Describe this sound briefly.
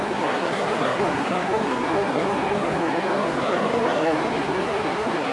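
Sea surf breaking and washing up a flat sand beach: a steady rush of waves that swells and eases gently.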